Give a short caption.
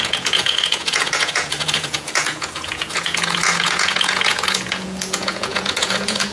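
Ratchet wrench clicking in quick runs as the battery hold-down bracket bolt is tightened.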